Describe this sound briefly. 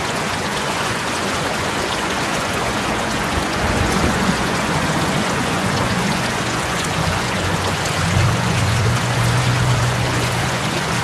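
Creek water rushing steadily over rocks and small rapids.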